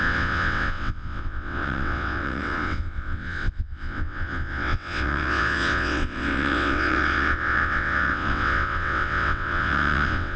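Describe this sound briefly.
Motocross dirt bike engine heard from the rider's helmet, revving up and dropping back again and again as the throttle is opened and rolled off around the track.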